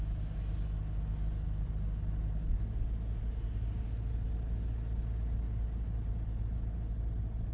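Steady low rumble of a car's engine and road noise, heard from inside the cabin while driving. There is a short click right at the start.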